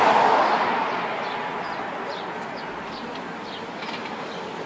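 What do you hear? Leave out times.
Road traffic passing.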